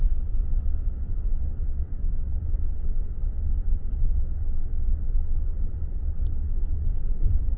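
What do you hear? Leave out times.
Steady low rumble of a car driving slowly, heard from inside the cabin: road and engine noise.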